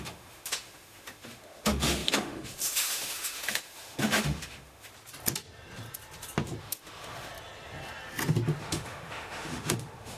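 Irregular knocks and bangs as interior fittings are pulled and knocked out inside a steel ship's forecastle, with the loudest hits about two and eight seconds in.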